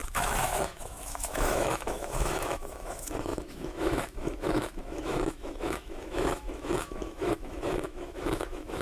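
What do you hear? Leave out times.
Blue-tinted crushed ice being bitten and chewed.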